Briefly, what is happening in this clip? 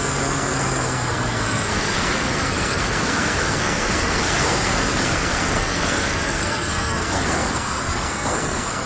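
Onboard audio from an RC sport plane in flight.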